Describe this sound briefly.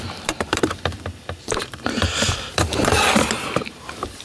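Irregular plastic clicks and taps from fingers pressing and prying at a Toshiba Satellite C850 laptop's keyboard and palm rest to work the keyboard loose.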